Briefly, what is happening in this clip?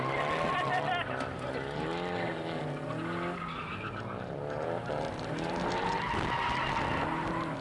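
Car engine revving hard and dropping back again and again, with tyres squealing as the car slides, heard from inside the open cockpit.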